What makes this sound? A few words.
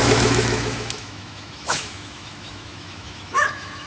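car engine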